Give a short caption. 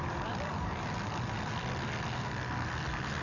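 Several motocross dirt bike engines revving up and down as the bikes race around a dirt grasstrack circuit, their pitch repeatedly climbing and falling.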